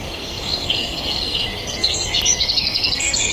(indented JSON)
{
  "title": "Unnamed Road, Neuenburg am Rhein, Deutschland - Vogelkonzert",
  "date": "2019-05-07 04:16:00",
  "description": "Morgendliches Vogelstimmenkonzert am Rhein",
  "latitude": "47.89",
  "longitude": "7.57",
  "altitude": "203",
  "timezone": "Europe/Berlin"
}